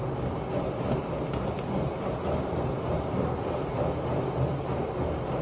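A steady low rumbling noise that runs evenly with no distinct events.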